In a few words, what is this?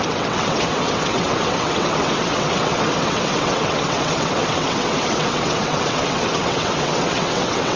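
rain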